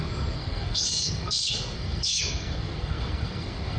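Infant long-tailed macaque squealing: three short, high-pitched cries in quick succession.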